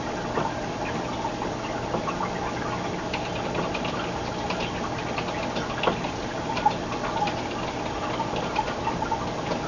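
Steady running-water hiss of an aquarium filter and air bubbler, with scattered faint ticks and pops at irregular intervals.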